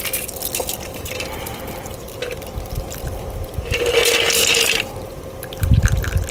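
A shaken cocktail is poured from a stainless shaker tin through a fine-mesh strainer into a coupe glass. It makes a faint trickle of liquid with small clicks, and a louder burst of pouring about three and a half seconds in.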